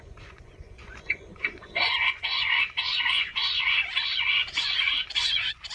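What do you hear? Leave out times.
Jungle bush quail calling.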